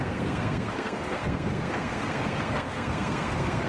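Wind buffeting the microphone over the steady rumble of a moving tram.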